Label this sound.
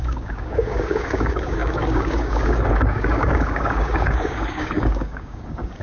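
water splashing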